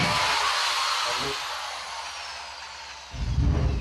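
A power drill driving a screw to fasten a wall panel to the framing. It starts with a sudden burst of motor noise that fades over about three seconds, with a falling whine. Near the end a lower, uneven run of the drill comes in.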